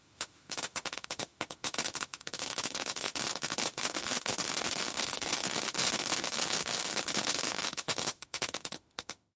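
Crackling fireworks: a few scattered sharp pops build into a dense, rapid crackle about two and a half seconds in, then thin back to sparse pops near the end and stop.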